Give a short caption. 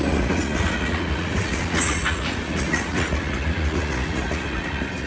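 Freight train of tank cars and covered hoppers rolling past close by: a steady rumble of steel wheels on rail, clicking over the rail joints, with frequent brief high-pitched squeals from the wheels.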